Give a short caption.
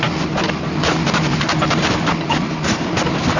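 Mini excavator's diesel engine running steadily as the machine tracks across the yard, with a rapid scatter of sharp clanks and cracks from the tracks and undercarriage.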